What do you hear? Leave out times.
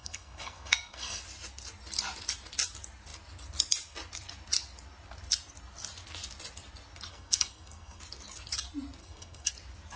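Close-up mouth sounds of a person chewing and biting meat off a braised pork rib: irregular smacking clicks over a low steady hum.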